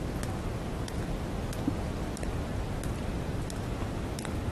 Soundscapes > Nature
Quiet afternoon atmospheric recording with water dripping in close proximity, after a rainstorm in the Cycladic island of Tinos, Greece. This audio was recorded outside the monastery of Katapoliani in the Isternia/Pirgos area in November 2025.